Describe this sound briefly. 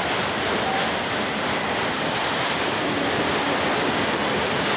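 CSX autorack freight cars rolling past close by: a steady rush of steel wheels on rail, with some wind on the microphone.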